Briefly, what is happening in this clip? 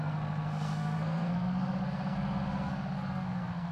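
Engine of a Chubb Pacesetter airport crash tender running as it drives slowly away across grass: a steady low note that wavers gently in pitch.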